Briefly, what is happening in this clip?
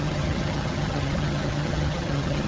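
Car engines idling, a steady low hum.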